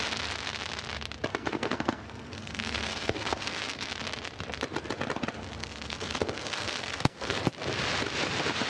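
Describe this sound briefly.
Fireworks display: a fast, dense run of shell bursts and sharp reports.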